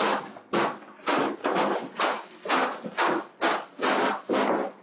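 Crushed ice crunching and scraping as gloved hands dig and scoop through it in a foam fish box, a rhythmic stroke about twice a second.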